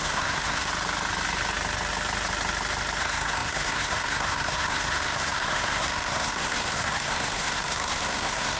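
Nissan YD25 2.5-litre turbo diesel idling steadily with an even diesel clatter, heard close up from the open engine bay.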